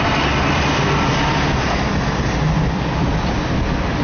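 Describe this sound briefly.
Heavy trucks running with a steady low engine drone, mixed with the rushing noise of moving traffic.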